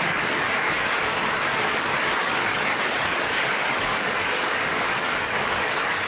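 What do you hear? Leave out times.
Audience applauding.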